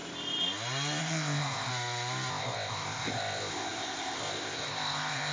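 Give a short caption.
Chainsaw cutting into the base of a tree trunk.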